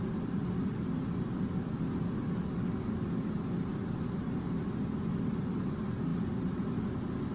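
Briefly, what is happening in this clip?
Steady low machinery drone, an even rumbling hum with no breaks or changes.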